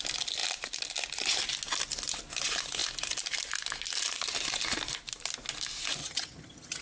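Foil wrapper of a Pokémon trading-card booster pack crinkling and tearing as it is ripped open by hand. The crinkling eases off about five seconds in, leaving only a few faint clicks.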